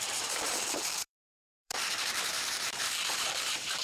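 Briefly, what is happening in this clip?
Dry hand block sanding of a primered car body panel: sandpaper on a sanding block scraping back and forth in repeated strokes along the lower door and rocker panel, with no power tools.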